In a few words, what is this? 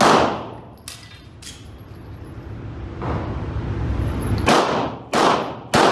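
gunshot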